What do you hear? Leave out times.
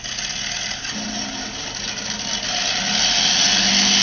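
Monster truck engine running as the truck drives over and crushes a mobile home, with the trailer's wreckage crunching and rattling.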